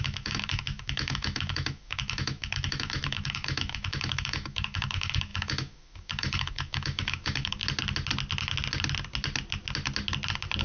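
Fast, continuous typing on a Qwertykeys QK65v2 Classic 65% keyboard fitted with its hall effect module and Qwertykeys' own pre-lubed hall effect switches, a dense run of key clacks broken by two short pauses, about two and six seconds in.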